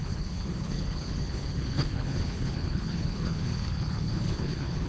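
A steady low rumble, with insects trilling steadily high above it.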